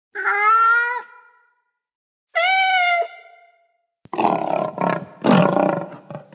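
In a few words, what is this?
lion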